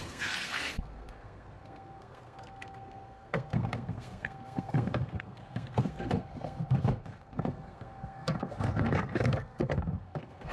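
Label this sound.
water tap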